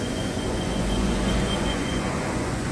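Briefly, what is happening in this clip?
Steady rushing roar of a waterfall.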